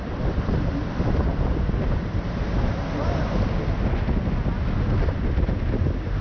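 Wind buffeting the camera microphone over the steady rush of the American Falls and the churning river at their base.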